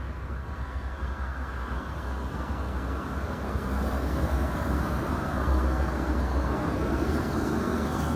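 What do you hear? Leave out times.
Steady toll-road traffic: trucks, buses and cars passing at speed, with a low engine rumble and tyre noise.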